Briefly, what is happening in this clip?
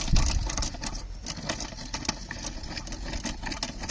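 Hand-cranked rotary coconut grater shredding the flesh of a half coconut: a fast, steady run of scratchy clicks as the toothed blade turns against the shell.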